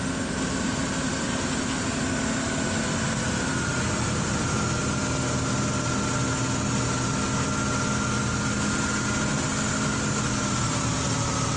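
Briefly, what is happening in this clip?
Mobile crane's diesel engine idling steadily.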